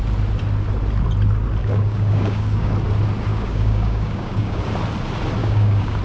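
Boat engine running steadily at trolling speed, a low even hum, with wind buffeting the microphone and water rushing past the hull.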